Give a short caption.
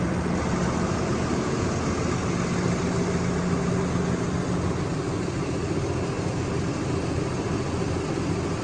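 A motor or engine running steadily with a constant low hum, loud and even throughout.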